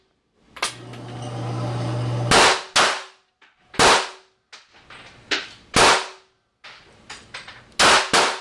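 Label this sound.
pistol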